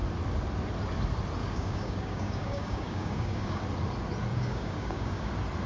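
Steady outdoor city ambience: a low hum of distant traffic, with faint high bird chirps about two seconds in.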